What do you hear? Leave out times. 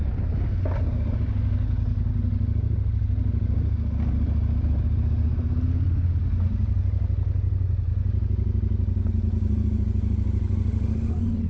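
Adventure motorcycle engine running at a steady low pace on a rocky dirt track.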